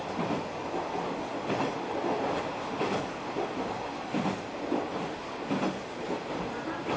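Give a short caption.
Running sound inside a KiHa 120 diesel railcar under way: a steady diesel and wheel-on-rail rumble.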